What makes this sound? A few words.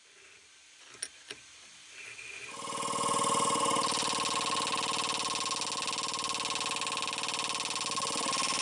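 drill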